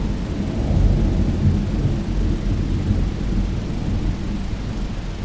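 Distant thunder rolling: a deep, uneven rumble that swells about half a second in.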